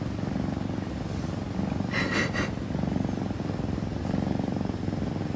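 Domestic kitten purring, close up, the purr swelling and easing with each breath while it is stroked and held on its back, relaxed with eyes closed. A brief faint rustle comes about halfway through.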